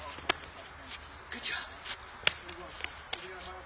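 A handful of sharp slaps and knocks from a staged hand-to-hand fight, hands and feet striking arms and clothing, the loudest about two and a half seconds in, with faint voices between them.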